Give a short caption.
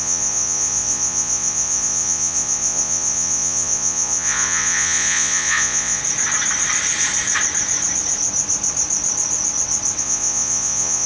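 Steady, high-pitched pulsing trill like a chirping cricket, unbroken throughout.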